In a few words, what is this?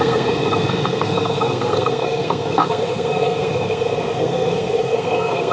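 ambience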